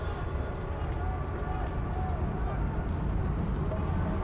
Slava Metreveli St, T'bilisi, Georgia - Rugby at Tbilisi Dinamo Stadium
Georgia national rugby team is winning Europe Championship 2022. It is raining and drizzling.
External perspective of the stadium.
IRT Cross, AE5100, Zoom F6.